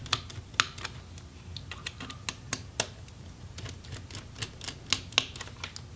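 Small, sharp, irregular clicks and ticks of a precision Phillips screwdriver working tiny screws out of a laptop motherboard, several a second. A faint low hum runs underneath.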